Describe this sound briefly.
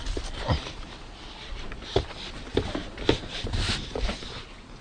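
Footsteps with scattered light knocks, scuffs and scrapes as a thin sheet of board is carried and handled.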